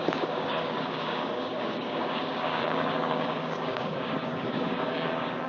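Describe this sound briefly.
A Bell 206 JetRanger helicopter flying overhead at a distance, a steady drone of its rotors and turbine engine.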